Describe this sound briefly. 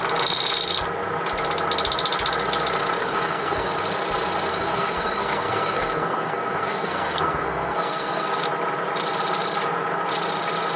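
Bench drill press running steadily with an even motor hum while its bit drills out the crimped die-cast metal rivet of a toy car's base.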